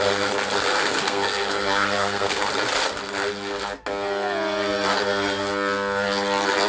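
Electric countertop blender motor running under a heavy load of sweets and chewing gum, a steady loud hum with a brief drop about three and a half seconds in. The overloaded motor is overheating and starts to burn.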